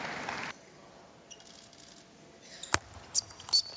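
Table tennis ball being played in a quiet hall: a sharp click about three seconds in, then a few lighter clicks and a short high squeak near the end. Crowd noise fills the first moment and cuts off abruptly.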